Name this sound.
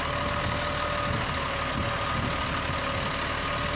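diesel engine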